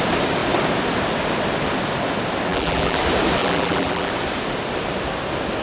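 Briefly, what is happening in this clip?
Ocean surf washing onto a beach: a steady rush of breaking waves.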